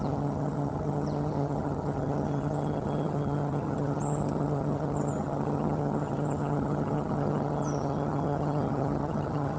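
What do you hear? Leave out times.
An engine running with a steady, even low hum that does not change, with small birds calling in short high chirps over it.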